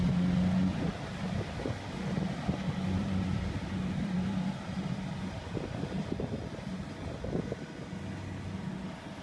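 Small tracked rice combine harvester running steadily as it cuts and threshes rice: an engine hum with the machinery churning under it and a few irregular rattles partway through. It grows gradually fainter as the machine moves away.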